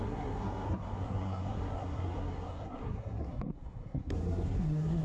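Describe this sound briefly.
Corvette LS3 V8 swapped into a Land Rover Defender, heard from inside the cab while driving.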